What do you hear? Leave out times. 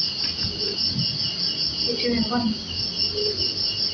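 Insects chirping in a steady, high trill of fast, even pulses that runs on without a break.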